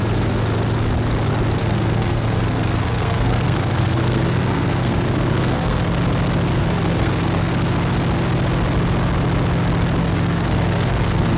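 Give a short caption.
Pratt & Whitney R-985 nine-cylinder radial aircraft engine idling smoothly on a ground run, the propeller turning.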